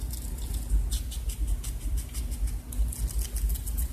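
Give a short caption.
Pet rat chewing shredded salad: a fast, continuous run of small crunching clicks, with a few louder knocks now and then, over a steady low hum.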